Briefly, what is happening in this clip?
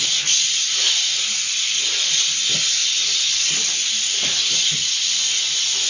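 A steady high-pitched hiss, with faint scattered ticks and clicks underneath.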